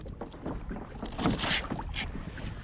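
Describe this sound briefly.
Water slapping and lapping against a plastic kayak's hull, with wind rumbling on the camera microphone and small knocks of gear.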